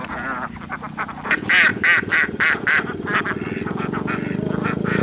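A flock of Alabio ducks quacking: many short calls, with a run of about five loud quacks about one and a half seconds in.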